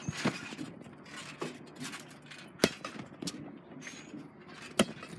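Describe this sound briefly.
Trampoline bouncing.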